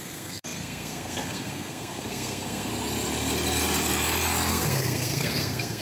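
A small motorcycle engine passing close by, getting louder to a peak about four and a half seconds in, then cutting off abruptly.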